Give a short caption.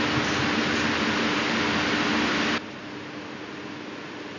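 Steady hiss and low hum of machinery in an indoor hydroponic growing room.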